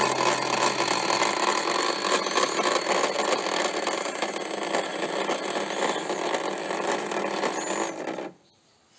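Toy washing machine's small motor spinning the drum with a dense, buzzing rattle, cutting off suddenly about eight and a half seconds in.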